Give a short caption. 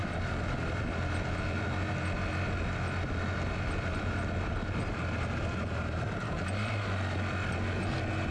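Small 10-horsepower motorcycle engine running steadily under heavy load, hauling about 140 kg of water uphill in low gear at high revs.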